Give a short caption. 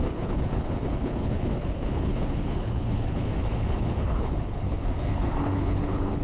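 Yamaha YZF1000R Thunderace's inline-four engine running under way, with heavy wind rush over the microphone.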